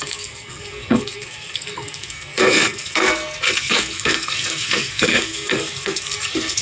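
Minced garlic sizzling in oil in a stainless steel pot, with a single knock about half a second in. From about two and a half seconds in it is being stirred, and the utensil scrapes and clinks against the pot again and again.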